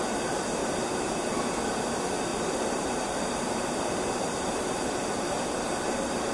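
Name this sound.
background noise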